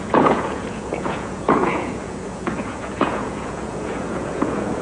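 Tennis rally on a clay court: a ball struck by rackets back and forth, three sharp hits about a second and a half apart in the first three seconds, then fainter knocks.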